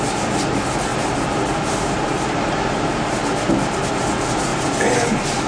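Acetone-dampened cotton pad rubbing across a drilled circuit board, a steady scrubbing sound, wiping excess conductive ink off the board's surface.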